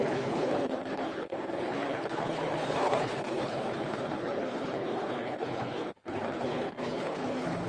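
A pack of dirt-track race car engines running at speed around the oval, with a louder swell as cars pass about three seconds in.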